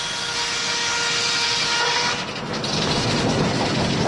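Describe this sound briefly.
Sawmill machinery running.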